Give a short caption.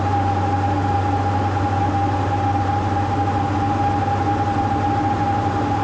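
Steady drone of a Diamond DA42's twin engines and propellers heard inside the cockpit: a deep even hum with a steady higher tone over it, unchanging at a constant power setting.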